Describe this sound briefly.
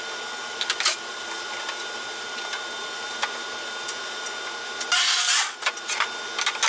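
Woodworking in a home shop: a steady faint hum with scattered clicks and knocks.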